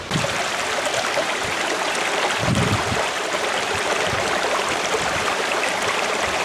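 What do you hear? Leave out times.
A shallow stream running over stones.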